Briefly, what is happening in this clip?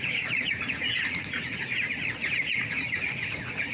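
A large flock of three-week-old broiler chickens peeping and chirping continuously, many short high calls overlapping, over a steady low hum.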